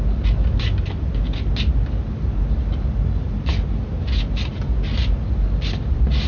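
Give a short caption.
Hand-held julienne shredder drawn along a raw carrot, cutting it into strips.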